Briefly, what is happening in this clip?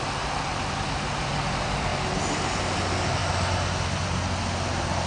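Steady rush of flowing river water.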